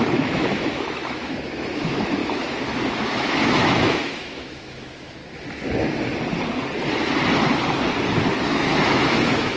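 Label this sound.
waves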